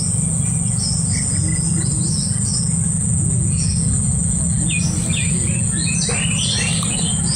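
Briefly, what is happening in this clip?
Steady high-pitched insect drone.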